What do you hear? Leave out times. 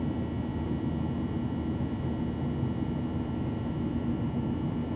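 Steady noise of a Boeing 737-800's CFM56-7B turbofan engines running during the climb after takeoff, heard inside the cabin. A dense low noise carries several faint, steady high whining tones above it, unchanging throughout.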